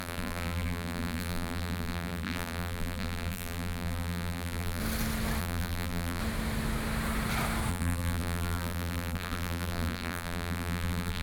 Chiayi - Skateboarding youth
in the Park, Skateboarding youth, Sony PCM D50 + Soundman OKM II